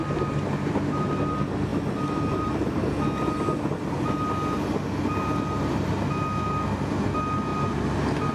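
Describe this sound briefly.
Komatsu PC300LC excavator's six-cylinder turbo diesel engine running steadily while its travel alarm beeps in a regular rhythm as the machine tracks.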